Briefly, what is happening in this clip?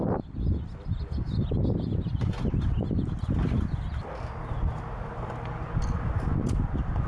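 Irregular thumps and knocks of spa-moving gear being handled: furniture dollies set under a hot tub and a wheeled spa slider rolled into place on concrete.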